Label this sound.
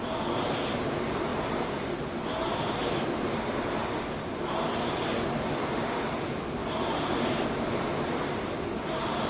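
rowing machine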